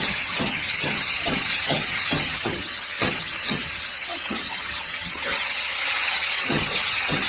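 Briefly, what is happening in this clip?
Mutton and banana flower frying in a metal wok with a steady sizzle, while a spatula stirs and scrapes the pan in quick strokes.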